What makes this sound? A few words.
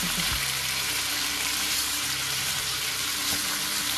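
chopping and frying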